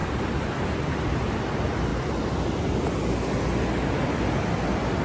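Mountain stream rushing over rocks in a gorge: a steady, even rush of whitewater.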